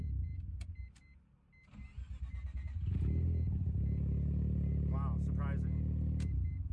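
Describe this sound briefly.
1993 Mazda RX-7's twin-turbo rotary engine idling.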